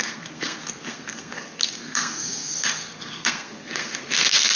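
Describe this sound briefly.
Plastic snack wrapper crinkling: scattered small crackles and clicks.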